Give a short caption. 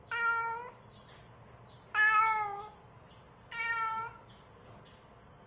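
A mother cat meowing over and over to call her kittens.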